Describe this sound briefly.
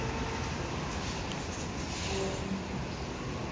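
Steady rumble and hum of New York City Subway trains at an elevated station.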